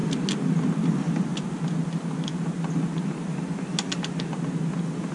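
Small metal clicks and ticks as the brake line's banjo bolt and its copper washers are worked loose by hand at the brake caliper, with a quick run of clicks about three and a half seconds in, over a steady low hum.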